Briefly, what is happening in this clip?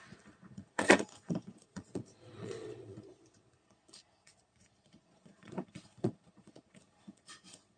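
Scattered light clicks, taps and scrapes from handling an electric drill's plastic housing and a screwdriver as the drill is reassembled, with a few sharper knocks.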